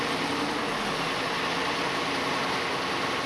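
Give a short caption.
Kharkov T-150K tractor's 9.15-litre V6 diesel running after startup.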